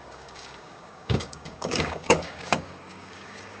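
Latches on a fifth-wheel RV's exterior pass-through storage compartment door being released and the door swung open: about four short clicks and knocks, starting about one and a half seconds in.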